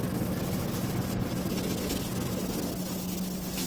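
Dried primer on a car fender being hand-sanded with P400 abrasive on a foam pad, over a steady mechanical hum.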